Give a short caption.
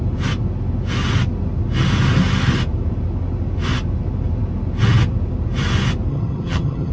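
Short, irregular bursts of static hiss from the truck's radio as it comes on and tunes, heard over the low steady hum of the idling Duramax diesel.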